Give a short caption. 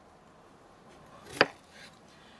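A kitchen knife chopping through raw potatoes onto a wooden cutting board.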